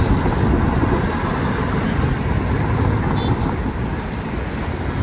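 City street traffic at an intersection: a transit bus and cars running and passing, a steady low rumble with some wind on the microphone.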